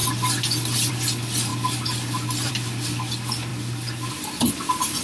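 Whiteboard being wiped clean with a dry-erase eraser: a run of faint, quick rubbing strokes. A steady low hum runs underneath until about four seconds in, and a single louder knock comes near the end.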